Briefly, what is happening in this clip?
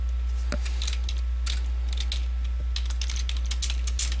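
Typing on a computer keyboard in uneven bursts of key clicks.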